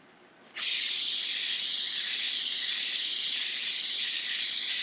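Iwata Eclipse airbrush spraying paint: a steady hiss of compressed air that starts suddenly about a second in and holds while the trigger is pulled for a shading pass.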